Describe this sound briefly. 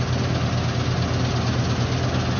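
Combine harvester running steadily as it cuts standing wheat.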